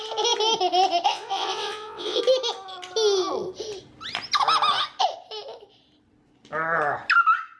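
A baby laughing in quick, high-pitched bursts for the first few seconds, then a short lull and one more brief laugh near the end.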